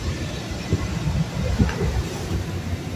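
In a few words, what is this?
phone handling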